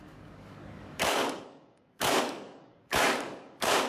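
Four pistol shots, about a second apart, the last two closer together, each followed by a short echoing tail.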